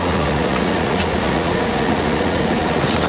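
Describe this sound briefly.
Loud, steady engine and drivetrain noise of a military patrol vehicle heard from inside the cabin while it drives, with a faint high whine that drifts up and down in pitch.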